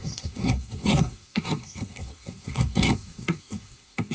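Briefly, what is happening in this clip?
A steel chisel scraping thick rust scale off a heavily rusted forged hammer head in separate, uneven strokes.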